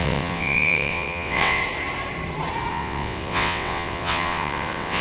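Sharp cracks of hockey sticks and pucks, about four of them spread a second or so apart, ringing in the ice arena.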